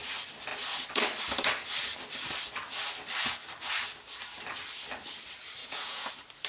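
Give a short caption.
MSI Modern 15 plastic bottom panel being pressed back onto the laptop by gloved hands: rubbing and scraping over the case, with several sharp clicks as the panel's clips snap into place.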